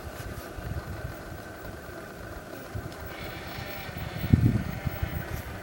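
A vehicle engine idling with a steady low rumble and hum, and one low thump about four and a half seconds in.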